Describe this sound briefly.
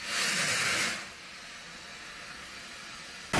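Echo bomb firework on the ground.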